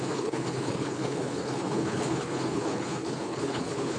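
ATR-72 turboprop engine and propeller running with a steady drone, heard from inside the passenger cabin as the aircraft rolls along the runway.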